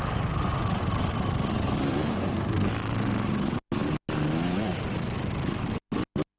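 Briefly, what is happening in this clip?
Kawasaki KX 60's small 60cc two-stroke single-cylinder engine revving up and down as it is ridden around a dirt motocross track, heard from a distance over a steady hiss.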